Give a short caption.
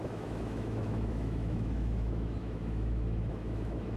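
Small fishing boat's engine running steadily under way, a constant low drone, with the rush of water along the hull.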